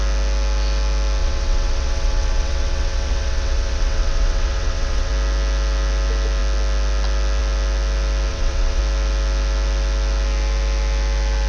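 Steady electrical mains hum with a row of overtones, unchanging throughout, with no other sound over it.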